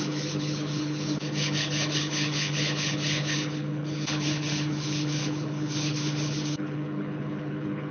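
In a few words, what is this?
scrubbing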